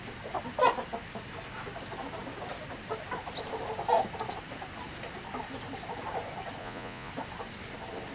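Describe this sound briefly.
A small flock of hens clucking softly and murmuring in short, scattered calls as they crowd through the coop door to roost, over a steady high chirring of crickets.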